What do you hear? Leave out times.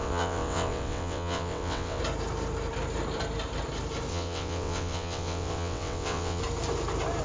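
Tractor engine running steadily under load while pulling a tractor-mounted groundnut digger, with a steady hum and a constant fine rattling from the digger as it lifts the plants and soil.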